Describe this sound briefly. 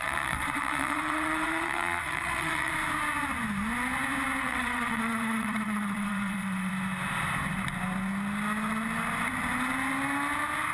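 Yamaha R6's inline-four engine at high revs on track.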